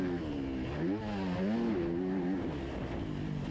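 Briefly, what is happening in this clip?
Motocross dirt bike engine heard up close from the bike during a lap, revving up and dropping again and again as the rider opens and closes the throttle and shifts gears.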